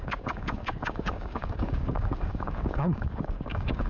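A young horse's hooves striking asphalt at a quick, even gait while it is ridden, several hoof beats a second in a steady rhythm.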